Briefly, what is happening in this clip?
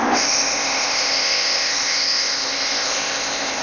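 Heavy workshop machinery running: a steady mechanical hum under a broad din.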